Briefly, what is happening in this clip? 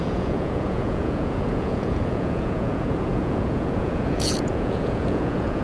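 Steady low rumble of wind on an action camera's microphone.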